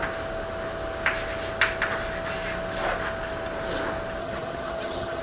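Chalk writing on a blackboard: a few short scratching strokes and taps, over steady room noise with a constant faint hum.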